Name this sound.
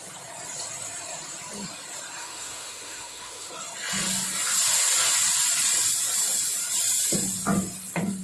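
stirring pan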